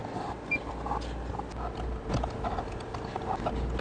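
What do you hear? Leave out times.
An X-Acto blade cutting and scraping the gasket along the edge of a metal ECM cover: faint scratching with a few sharp clicks.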